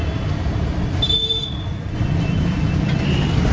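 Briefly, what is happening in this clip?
Steady low rumble of motor traffic and engines.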